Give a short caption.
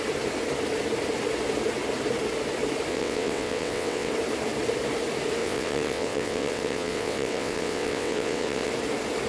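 Small stream's water running steadily.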